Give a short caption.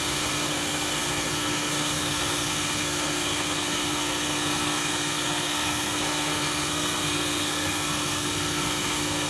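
Automatic submerged-arc light pole welding machine running steadily, a constant machine noise with a strong, even hum.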